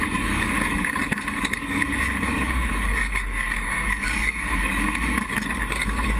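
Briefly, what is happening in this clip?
Dune buggy engine running under way across soft sand, heard from the front of the car, its note rising and falling with the throttle.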